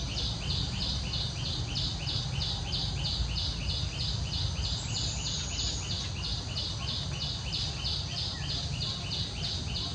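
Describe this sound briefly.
Insects calling.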